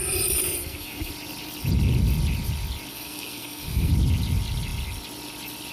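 Nebulizer switched on and running with a steady hiss of mist, while slow breaths are drawn through its mouthpiece about every two seconds.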